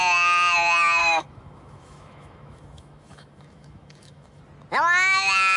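A domestic cat's long, drawn-out meow ends about one and a half seconds in; after a quiet pause, another long meow begins about five seconds in, rising and then sliding down in pitch.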